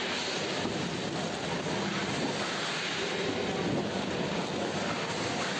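Snack packaging line running, its conveyor and machinery making a steady mechanical noise.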